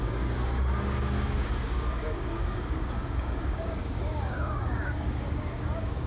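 City street traffic: a steady low rumble of cars driving past, with faint voices of people in the background.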